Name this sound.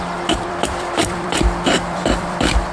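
hatchet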